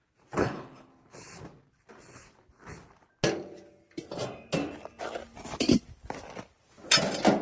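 Irregular knocks and clunks of objects being handled, a few of them followed by a brief ring.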